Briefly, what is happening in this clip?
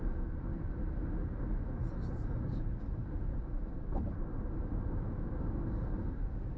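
Steady road noise inside a car cabin at freeway speed: a low rumble of tyres and engine that holds even throughout.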